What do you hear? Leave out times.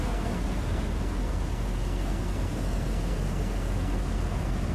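Wind buffeting the microphone aboard a ferry under way at sea, over the rush of the sea and a low, steady rumble from the ship.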